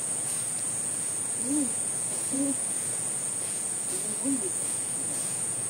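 Steady high-pitched drone of an insect chorus in tropical forest. Three short low calls, each rising and falling, cut through it about one and a half, two and a half and four and a half seconds in.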